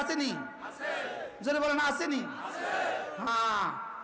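A man's loud voice chanting in a sermon's sung delivery through a public-address microphone, in several long held phrases that slide up and down in pitch.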